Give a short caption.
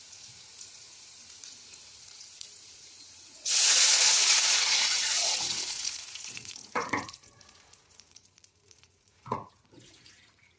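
Sliced onions, green chillies and curry leaves frying in oil in an aluminium kadai, sizzling steadily while a wooden spatula stirs with frequent knocks against the pan.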